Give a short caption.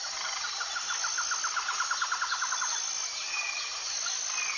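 Nature ambience: a steady, high-pitched insect chorus with an even pulse.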